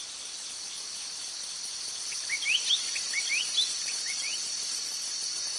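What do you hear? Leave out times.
Steady high chorus of crickets or other night insects.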